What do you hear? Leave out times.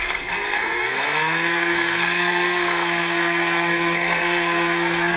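Traxxas Spartan RC boat's brushless electric motor whining at high speed over the rush of water on the hull.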